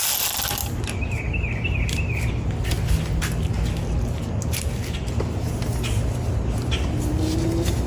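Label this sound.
electric ratchet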